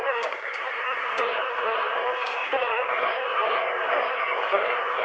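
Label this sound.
model train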